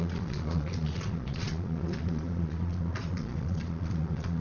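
Steady low room hum, with scattered small clicks and crinkles as breakfast food is handled and eaten.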